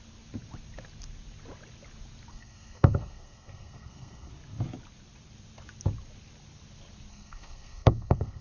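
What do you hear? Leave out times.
Kayak paddling.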